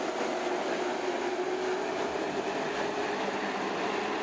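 Race cars circling a short oval track, their engines blending into one continuous, steady drone.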